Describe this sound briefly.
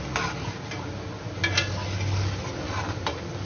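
Golapjam (gulab jamun) dough balls deep-frying in hot oil in a metal wok, a steady sizzle. A metal spatula clinks sharply against the pan a few times as the balls are turned.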